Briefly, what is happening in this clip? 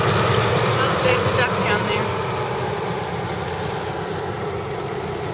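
Car driving along, a steady engine and road noise heard from inside the cabin.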